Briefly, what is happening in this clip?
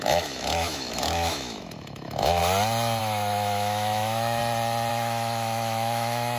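Stihl MS 250 two-stroke chainsaw running low with a few short throttle blips.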